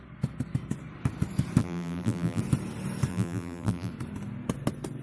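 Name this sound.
knocking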